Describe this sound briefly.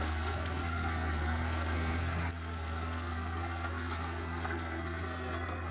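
Heavy diesel engine of a bulldozer working, a steady low drone with the clatter and noise of the machine over it. The engine note drops a step a few times as the load changes.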